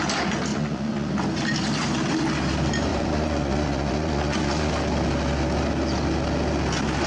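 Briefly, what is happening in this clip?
Sany SY75 mini excavator's diesel engine running steadily, with its bucket breaking and scraping concrete rubble: sharp cracks and clatters of concrete chunks several times over.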